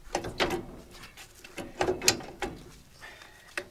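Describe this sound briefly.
Metallic clicking and clunking as a trailer's brake drum and hub are rocked and pulled on the axle spindle, with loose parts rattling inside.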